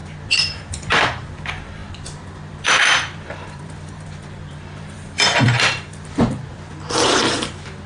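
Tableware handled at a meal: several separate short clinks and knocks of dishes and cutlery, spaced a second or more apart, with a longer half-second noisy sound near the end.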